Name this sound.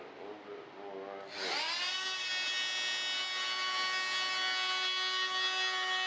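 power tool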